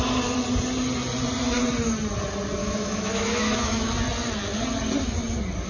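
Small quadcopter drone hovering and flying low, its motors and propellers giving a steady whine that wavers and dips in pitch as the throttle changes.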